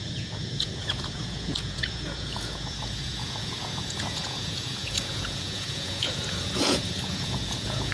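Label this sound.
eating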